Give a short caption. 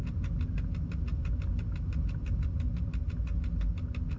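Steady low rumble of a locomotive heard from inside its cab as it rolls slowly along a yard track.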